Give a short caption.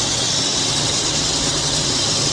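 Walk-behind concrete floor saw wet-cutting a concrete slab: a loud, steady high screech from the blade grinding through the concrete over the saw motor's low drone. The screech dips slightly in pitch a couple of times and recovers.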